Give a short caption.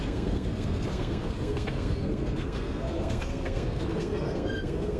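Freight cars rolling past close by. Steel wheels click over the rails under a steady, continuous rumble, as boxcars give way to empty centerbeam flatcars.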